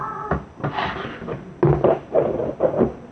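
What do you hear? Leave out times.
Blue slime squeezed and kneaded by hand in a plastic bowl, making irregular pops and squelches.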